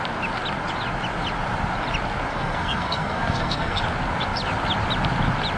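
Newly hatched bald eaglet peeping: many short, thin, high chirps that fall in pitch, several a second, over a steady background hiss.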